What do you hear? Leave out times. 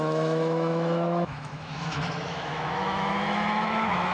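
Škoda Fabia R5 rally car's turbocharged 1.6-litre four-cylinder engine driven hard past on a tarmac stage, the pitch climbing in steps through the gears and dropping on lifts and shifts. Several separate passes follow one another with abrupt breaks.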